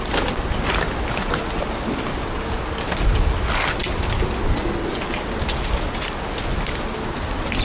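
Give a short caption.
Water poured from a small bowl splashing and trickling through a woven basket, and hands rinsing what is in it.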